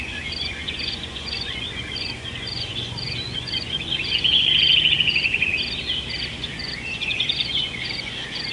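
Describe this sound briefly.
Birds and insects calling in the bush.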